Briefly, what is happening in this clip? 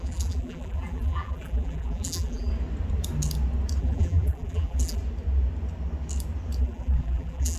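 Airsoft M92 Beretta gas blowback pistol magazine being loaded by hand with 0.23 g BBs: irregular small clicks, one after another, as the BBs are pressed in, over a low steady hum.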